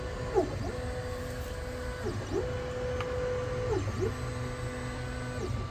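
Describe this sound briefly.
Stepper motors of a Longer Ray5 10W laser engraver whining as the head runs the framing outline around a tile. There are four moves, one per side of the rectangle; each rises in pitch as it starts, holds steady and drops as it stops.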